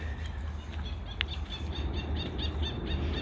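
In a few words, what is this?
bird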